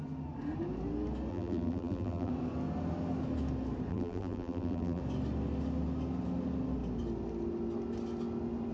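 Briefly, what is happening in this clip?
The Iveco Cursor 8 CNG engine of an Irisbus Citelis 18 articulated natural-gas bus, driving through a Voith automatic gearbox.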